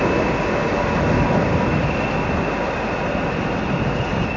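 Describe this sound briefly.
British Rail locomotives moving over the tracks.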